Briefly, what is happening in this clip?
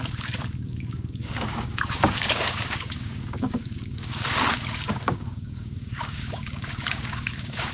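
Water splashing and trickling off a wire-mesh fish trap as it is hauled up out of floodwater beside a wooden canoe, with frequent short knocks and rattles. A steady low hum runs underneath.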